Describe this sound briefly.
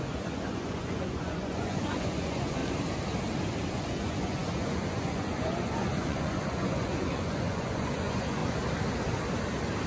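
Steady rushing of the Niagara River's white-water rapids close by.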